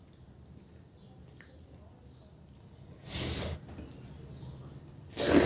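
Two loud, sharp sniffs through the nose, each about half a second long and about two seconds apart, the first a little past the middle and the second near the end.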